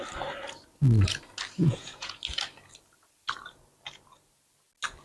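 Close-miked chewing of roti canai, with wet mouth clicks scattered throughout. About a second in, and again just before two seconds, come two short low vocal sounds falling in pitch, the first being the loudest sound.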